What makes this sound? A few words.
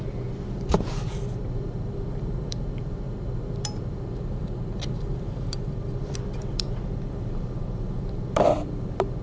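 surgical instruments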